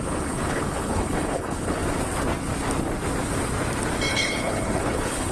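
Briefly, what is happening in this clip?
Steady rumble of wind and engine while riding a motorcycle along a road.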